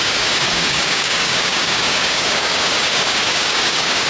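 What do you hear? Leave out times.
Very heavy thunderstorm rain pouring down in a steady, unbroken downpour.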